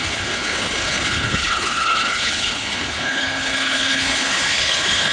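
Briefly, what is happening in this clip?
Eibenstock twin-paddle electric mortar mixer running steadily, its motor whining with a pitch that dips and recovers a few times, while the paddles churn hot-mixed lime mortar in a galvanised metal dustbin.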